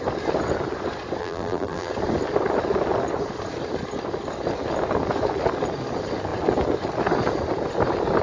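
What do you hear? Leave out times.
Riding noise of an electric bike on a road: a steady, rushing noise that rises and falls, with frequent small knocks and rattles from the bike over the road surface.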